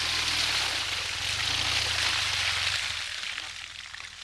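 Muddy water splashing and spraying as a BMW GS adventure motorcycle churns through a flooded mud rut, with its engine running low underneath. The splashing fades about three seconds in.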